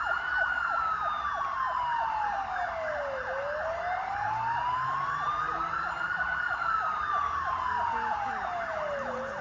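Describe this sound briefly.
Ambulance siren wailing.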